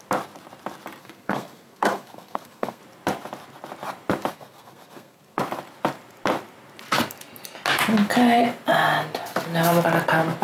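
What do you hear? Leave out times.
Oil pastel rubbed and scratched on paper in short, irregular strokes, grey worked over black to blend the dark tones.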